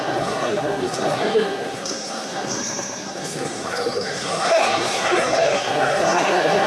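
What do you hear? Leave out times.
Indoor futsal game heard from the court side: players' and spectators' voices and shouts echoing around the sports hall, with the ball being kicked and bouncing on the court.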